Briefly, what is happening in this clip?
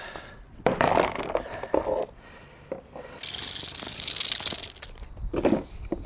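Knocks and handling noise of a plastic mower top shell being turned over on asphalt.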